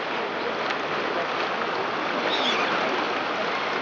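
Small waves lapping and splashing against a stone sea embankment, a steady wash of water.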